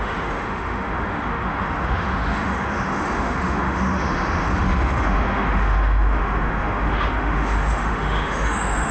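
Steady rush of distant road traffic, with a low rumble swelling about four and a half to five and a half seconds in. A few faint, short, high bird chirps come near the end.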